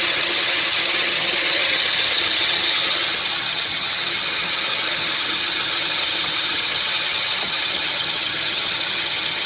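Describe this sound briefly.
A 2x72 belt grinder with a ceramic belt runs steadily.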